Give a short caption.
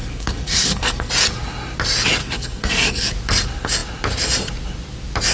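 Chalk scratching and tapping on a blackboard as a word is written in capitals: an irregular run of short strokes with sharp ticks.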